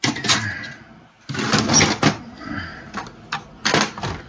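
Metal and plastic parts of a dismantled cordless circular saw clattering and clicking on a workbench as they are handled and set down, in irregular clusters of sharp knocks, the loudest near the end.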